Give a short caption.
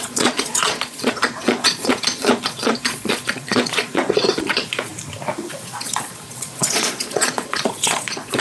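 Close-miked biting and chewing of blanched octopus tentacles.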